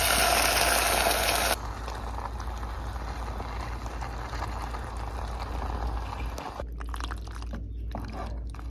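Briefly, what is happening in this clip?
Cooking at a pan.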